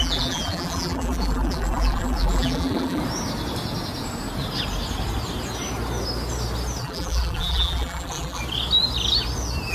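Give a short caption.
Songbirds chirping and singing in repeated quick runs of high notes, over a low steady rumble of outdoor background noise.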